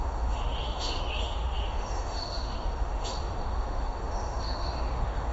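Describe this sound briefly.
Meadow ambience: a steady background noise with birds chirping and calling in short, scattered bursts throughout.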